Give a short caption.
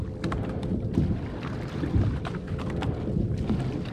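Rowing boat under way.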